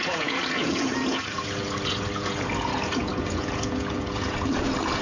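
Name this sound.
toilet water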